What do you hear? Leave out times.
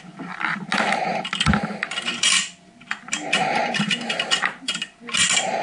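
Hands handling and twisting thin insulated wire: irregular small clicks and soft rustles.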